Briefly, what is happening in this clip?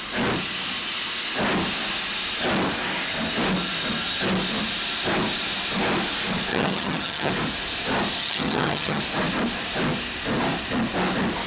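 Two steam locomotives, a BR Standard 'Britannia' 4-6-2 and an LMS Stanier 8F 2-8-0, starting a train. First comes a loud, steady hiss of steam.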